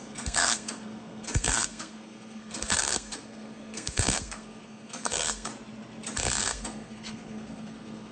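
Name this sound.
welder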